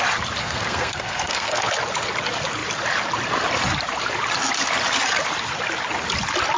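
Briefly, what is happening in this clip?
River water running and trickling through a small creek sluice box set in the current, with scattered small splashes.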